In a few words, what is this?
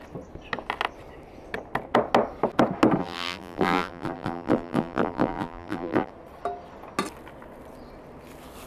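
cutting board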